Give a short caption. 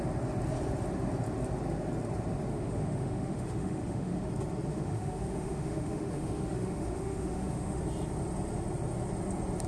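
Steady driving noise heard inside a moving taxi's cabin.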